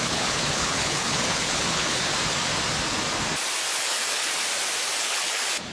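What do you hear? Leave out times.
Steady rushing of falling water from a waterfall.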